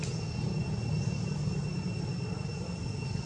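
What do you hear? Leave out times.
Steady low background rumble with a thin, steady high whine over it and a few faint short clicks.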